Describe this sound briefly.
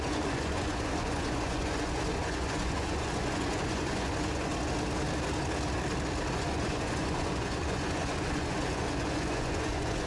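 Class 31 diesel-electric locomotive 31601 under way, heard from its cab side window: its English Electric diesel engine and wheels on the rails making a loud, steady drone with a steady hum, echoing in a tunnel.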